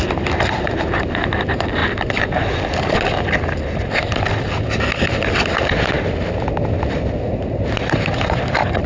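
Irregular sharp clicks and knocks over a low steady rumble, the loudest in clusters about two-thirds of the way through and near the end: a GoPro camera on a BMX bike rattling as it is moved and handled.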